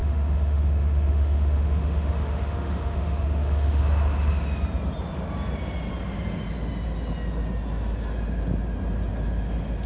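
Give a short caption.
Two EMD diesel locomotives, a GP49 and an SD45-2, passing under power.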